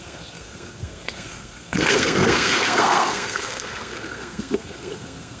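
A person jumping feet-first into a swimming pool with an inflatable ring: one loud splash about two seconds in, then water sloshing that dies away over the next couple of seconds.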